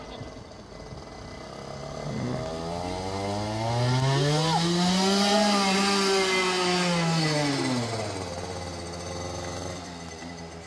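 Small dirt bike's engine riding past: its note climbs steadily, is loudest and highest about halfway through as the bike passes close by, then sinks again as it moves off.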